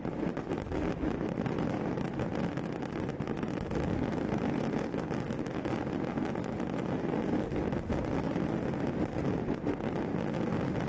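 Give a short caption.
Daytime fireworks going off in an unbroken rapid barrage, a dense crackle and rumble of many small bangs with no pause.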